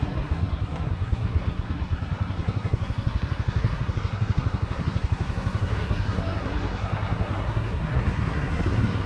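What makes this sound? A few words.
motorcycle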